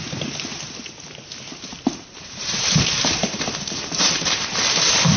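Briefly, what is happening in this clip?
Chihuahua puppies' claws clicking and pattering on a wood floor as they scamper about, with bouts of rustling from a pee pad. A few thumps.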